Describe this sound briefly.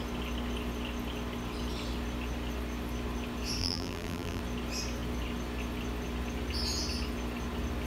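Steady low hum of running aquarium equipment.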